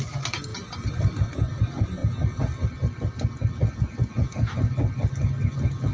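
Hand fan waved rapidly at a wood fire in a stove, each stroke a low, muffled whoosh of air at about four strokes a second, starting about half a second in. Two light knocks come just before the fanning starts.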